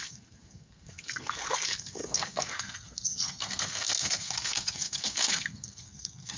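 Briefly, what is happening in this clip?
Steps squelching and splashing through a shallow muddy creek, with irregular knocks and rustles as branches and palm fronds are brushed past.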